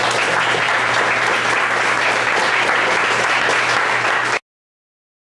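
Audience applauding, a dense patter of many hands clapping that cuts off suddenly about four and a half seconds in.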